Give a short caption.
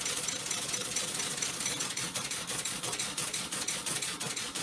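Homemade five-cylinder crankshaft compressed-air engine running steadily on the bench, a rapid even clatter with a strong steady hiss.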